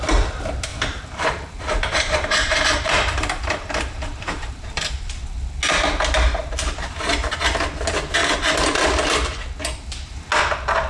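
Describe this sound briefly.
Hands taking apart a 1972 Chevrolet C10 gauge cluster: plastic and metal parts clicking, tapping and rubbing against each other in irregular bunches with short pauses between.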